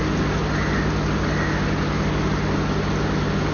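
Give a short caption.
Steady wash of running water with the low, even hum of aquarium pumps, unchanging throughout.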